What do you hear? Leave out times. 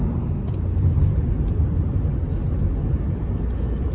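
Road noise inside a moving car: a steady low rumble of engine and tyres.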